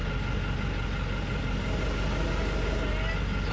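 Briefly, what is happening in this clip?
Old truck's diesel engine running steadily.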